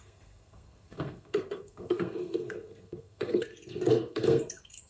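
Alcohol running and dripping off a wire wash basket lifted out of a resin wash station's container, with irregular knocks of plastic and metal being handled. It starts about a second in and is loudest near the end.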